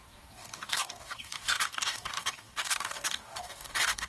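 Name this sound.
plastic toy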